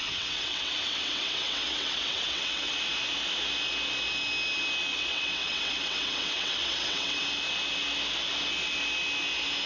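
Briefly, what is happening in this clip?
iQMS362 dry-cut masonry saw switched on.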